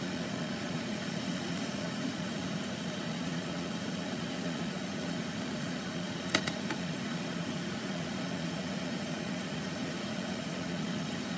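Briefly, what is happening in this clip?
Steady mechanical hum of a kitchen fan.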